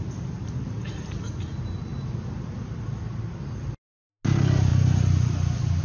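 Steady low rumble of outdoor background noise, with a few faint clicks about half a second in; it cuts out for half a second just after three and a half seconds in and comes back louder.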